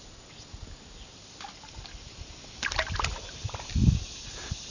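A longear sunfish being let go over the side of a canoe: a few quick splashes about three seconds in and a low knock against the hull about a second later, over a steady high insect chorus.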